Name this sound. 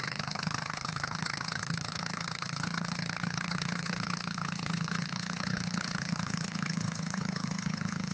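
aircraft engine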